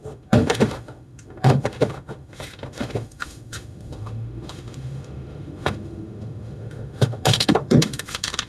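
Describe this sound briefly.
Plastic retaining clips of a Hyundai Solaris door trim panel popping loose as the panel is pried and pulled off the door: a series of sharp cracks and snaps.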